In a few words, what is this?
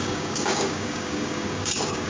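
spatula stirring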